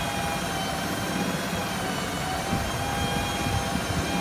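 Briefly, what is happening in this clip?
Mitsubishi Canter's 4M50 turbo-diesel engine running to drive the Aichi SH09A aerial platform's hydraulics as the boom lifts the bucket. A steady whine wavers slightly in pitch over the engine, with a low hum that drops out and returns a few times.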